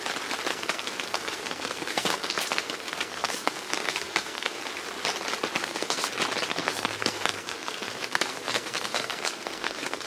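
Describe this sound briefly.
Steady rain falling on the fabric of a tent shelter, a dense hiss of countless small drop ticks.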